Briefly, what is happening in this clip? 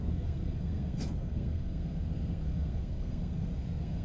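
Steady low rumble heard inside an airliner's cockpit during the landing roll on the runway: engine and wheel noise as the jet slows.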